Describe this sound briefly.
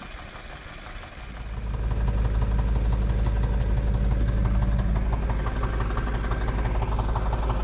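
Steyr 964 Turbo tractor's diesel engine running, heard from inside the cab.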